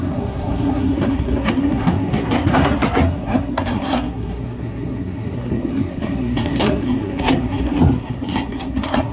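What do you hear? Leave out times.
JCB tracked excavator's diesel engine running steadily under load while its toothed bucket digs and scrapes into packed soil and stone.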